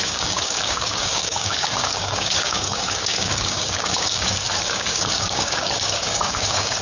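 Pieces of gnocco fritto dough frying in hot peanut oil: a soft, steady sizzle with many fine crackles.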